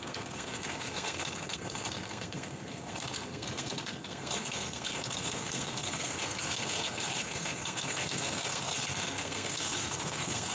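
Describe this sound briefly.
Shopping cart rolling over a tiled supermarket floor.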